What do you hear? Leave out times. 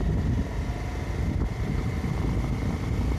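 Steady engine and road noise heard from inside a vehicle driving along a paved road, mostly a low rumble.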